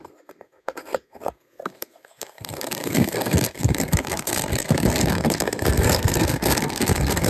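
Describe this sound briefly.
A small Tomica cardboard toy-car box being opened by hand.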